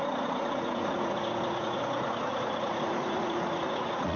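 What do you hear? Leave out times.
Semi-truck diesel engines idling steadily.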